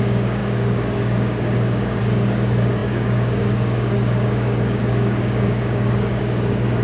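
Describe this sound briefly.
Steel spatulas chopping and scraping half-frozen ice cream mixture on the metal cold plate of a rolled-ice-cream machine, a rapid run of sharp clicks and scrapes.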